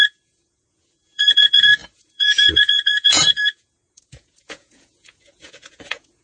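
Handheld pinpointer metal detector beeping: a short steady tone at the start, another about one and a half seconds in, then fast pulsing beeps for about a second as it is passed over the spot, signalling metal in the grave fill. A sharp knock falls in the middle of the pulsing, and faint scraping clicks follow.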